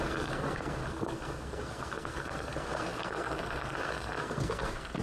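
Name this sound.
bicycle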